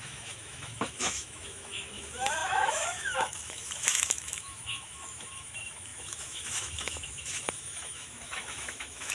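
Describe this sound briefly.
Goats bleating: about five quavering calls spread out.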